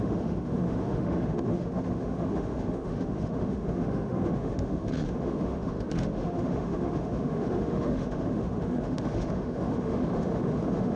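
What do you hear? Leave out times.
Steady wind rushing over the microphone of a bike-mounted camera, mixed with the tyre noise of a road bike rolling on wet asphalt. A few sharp clicks stand out here and there.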